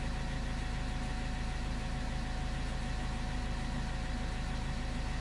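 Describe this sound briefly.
Car engine idling steadily, unchanging throughout.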